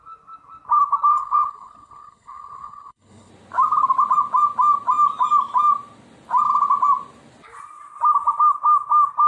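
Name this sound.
zebra dove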